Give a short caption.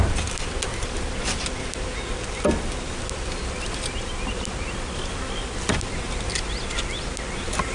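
A package of Italian hybrid honey bees buzzing steadily as its wooden lid is pried open, with a few sharp knocks and clicks from the lid.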